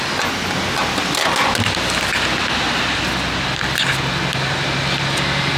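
Microwave oven's running hum cuts off, followed by sharp clicks and a clatter of the door release and latch as the door is opened, loudest a little over a second in, with a couple of single clicks later. A low steady hum comes in about halfway and grows toward the end.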